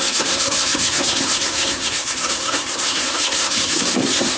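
A Scotch pad loaded with Howard's polish rubbed in quick repeated strokes over a lacquered wooden clock case, dulling the fresh lacquer to a softer sheen. A short knock about four seconds in.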